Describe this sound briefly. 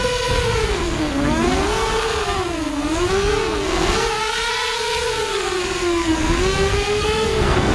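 Walkera F210 racing quadcopter's motors and propellers whining, heard from the onboard camera. The pitch climbs and dips over and over with the throttle through turns.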